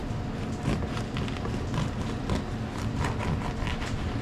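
Serrated bread knife sawing through the crisp crust of a baked sourdough loaf on a wooden cutting board: a run of short, rasping back-and-forth strokes.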